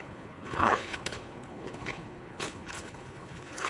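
Handling noise from a homemade stabbing tool on a concrete floor: a scuffing scrape about a second in, then a few sharp knocks.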